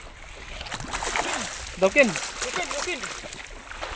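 Shallow seawater splashing and sloshing as someone wades through it. A voice speaks briefly around the middle.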